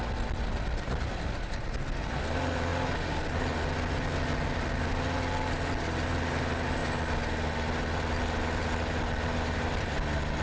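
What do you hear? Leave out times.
Truck engine running.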